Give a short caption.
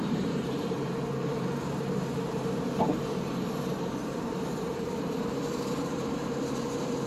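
Car driving at highway speed, heard from inside the cabin: a steady engine hum over tyre and road noise.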